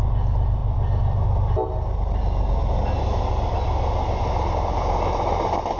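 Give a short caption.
An MBTA commuter train hauled by an MPI HSP46 diesel locomotive passes at speed.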